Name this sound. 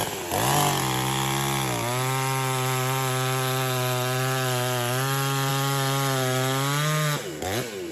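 chainsaw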